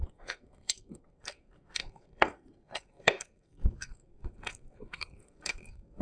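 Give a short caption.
A person chewing and crunching mouthfuls of Fruity Pebbles cereal in milk, a dense run of irregular crisp crackles, with spoons now and then clinking against a glass bowl.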